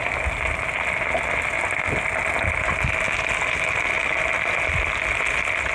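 Food frying in butter in a hot pan: a steady sizzle with many small crackling pops as the butter spatters.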